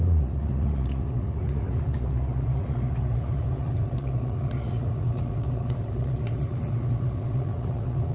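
A steady low machine hum made of several even tones, with faint small clicks scattered over it.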